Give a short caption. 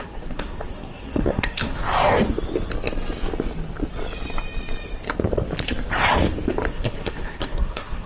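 Close-miked eating of soft cream cake: wet chewing, smacking lips and mouth clicks, coming irregularly, with occasional clicks of a metal utensil scooping the cake.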